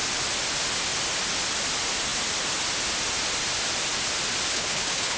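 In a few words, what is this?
radio static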